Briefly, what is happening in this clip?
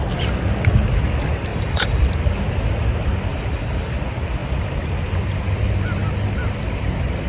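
Steady low outdoor rumble with no speech, holding at an even level.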